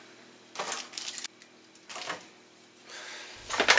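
Small handling noises of a plastic-wrapped food tray at a stainless-steel sink: a few short rustles and clicks with quiet gaps between them, then a louder run of rustling near the end.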